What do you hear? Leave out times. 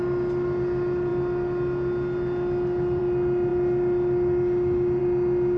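Electric motor of a Viking Norsafe rescue boat davit running as the davit slews the rescue boat.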